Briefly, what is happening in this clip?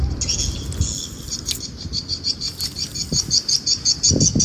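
Small birds chirping in fast, evenly repeated high notes.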